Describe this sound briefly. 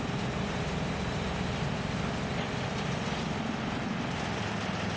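Rotexmaster YGX2113 industrial drum wood chipper running steadily, its electric-motor-driven drum giving a constant loud mechanical hum, mixed with the engine of an excavator working alongside.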